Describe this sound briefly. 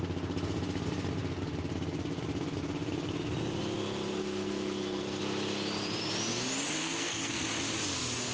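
International pulling tractor's turbocharged diesel engine at full throttle pulling the sled.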